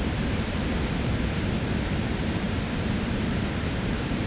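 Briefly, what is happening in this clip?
Large waterfall's whitewater rushing steadily, an unbroken wash of falling water with a deep low rumble.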